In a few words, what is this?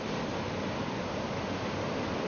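surf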